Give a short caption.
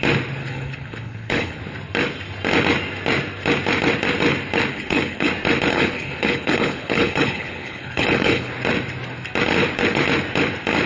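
Aerial fireworks shells bursting overhead one after another, a continuous run of sharp bangs in quick clusters with crackling in between.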